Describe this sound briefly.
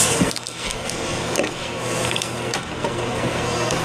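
Hands rubbing and handling double-sided carpet tape on a wooden tabletop, with scraping, rustling and a few clicks.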